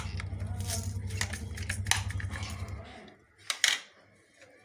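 Clicks and clatter of a plastic kitchen utensil with metal tines being handled over a tray of chopped onion, over a steady low hum that stops about three seconds in. Two sharp knocks near the end are the loudest.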